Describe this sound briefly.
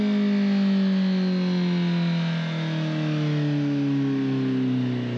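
Kawasaki ZX-10R's inline-four engine through an M4 titanium exhaust, revving through a long pull. The note dips.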